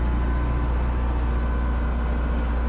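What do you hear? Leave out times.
U650 tractor's four-cylinder diesel engine running steadily at working speed while pulling a planter, heard from inside the cab, with a deep hum and an even level throughout.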